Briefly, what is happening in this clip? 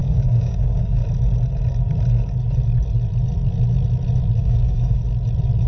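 Steady wind rumble on a bike-mounted camera's microphone while riding a road bicycle, with tyre and road noise underneath.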